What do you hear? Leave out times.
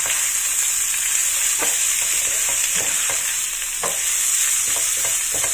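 Sliced bitter gourd and chilies sizzling steadily in oil in a nonstick frying pan while a slotted spatula stirs and tosses them, with irregular scrapes and taps of the spatula against the pan.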